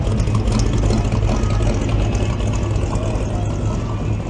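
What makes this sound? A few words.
car exhaust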